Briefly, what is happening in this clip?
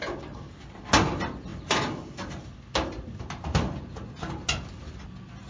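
Repeated irregular metal clunks and knocks from the steel door of a 1936 Chevrolet coupe being worked into its opening and pushed shut on a trial fit.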